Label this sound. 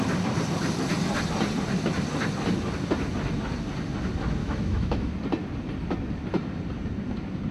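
steam locomotive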